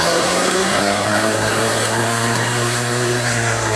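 Small 50cc quad's engine running steadily under throttle, its pitch rising slightly at first and dropping a little near the end. The rider calls the little quad very slow and beat up.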